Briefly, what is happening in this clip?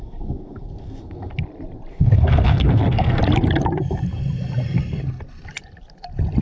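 Scuba diver breathing through a regulator underwater: short hissing inhalations alternate with longer spells of low, rumbling exhaled bubbles, several breaths in a row.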